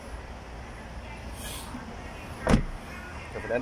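A car door on a Mercedes-Benz E240 shut once with a single loud thump about two-thirds of the way in, after a brief rustle, over a steady low hum.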